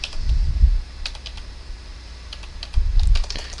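Keystrokes on a computer keyboard: a scattering of separate clicks with pauses between them while code is typed. Two short low rumbles come in, about half a second in and about three seconds in.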